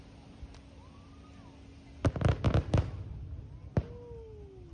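Fireworks display: a quick cluster of about five sharp bangs from bursting aerial shells about two seconds in, then two more single bangs about a second apart near the end.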